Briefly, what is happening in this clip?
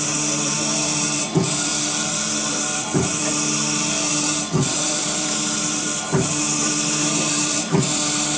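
High-speed spindle of an IC polishing machine grinding down the top of a chip, a steady high whine and hiss.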